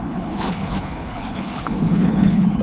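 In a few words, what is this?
aluminium foil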